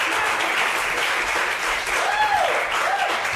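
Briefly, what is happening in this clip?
A small audience applauding a comedian's introduction.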